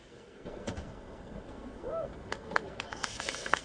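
Trackside sound of a long jump attempt. A short shout comes about two seconds in. A quickening series of sharp slaps follows, with a burst of hiss near the end as the jumper strikes the runway in spikes and lands in the sand pit.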